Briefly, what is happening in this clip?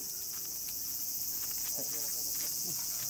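Steady, high-pitched chorus of insects trilling without a break, with faint distant voices and a few light clicks underneath.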